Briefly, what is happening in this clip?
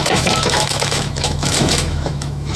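Toaster grill being handled: plastic film on its plates crinkling in several bursts, with sharp clicks and knocks of the plastic housing and hinged lid.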